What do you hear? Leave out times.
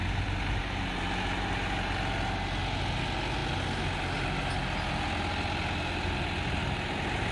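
Diesel tractor engines, including a Swaraj 735 FE, running steadily as the tractors pull trolleys through shallow river water.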